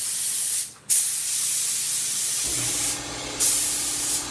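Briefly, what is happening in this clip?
Air-powered paint spray gun spraying enamel onto a truck body, in long stretches of spray noise broken by brief pauses between trigger pulls, with shorter pulls later.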